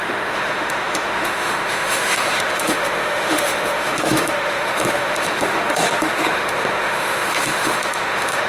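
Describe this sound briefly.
Scattered small clicks and snaps of plastic and metal as the inner frame of a Samsung Galaxy Tab 3 tablet is worked loose by hand.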